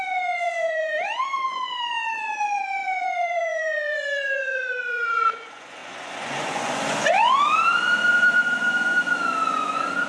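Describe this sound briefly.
Sirens of fire apparatus responding: a siren sweeps up quickly and falls slowly in two long wails that die away.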